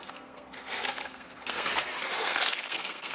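Paper takeaway bags rustling and crinkling as they are handled, in uneven bursts over a couple of seconds, with a short word near the end.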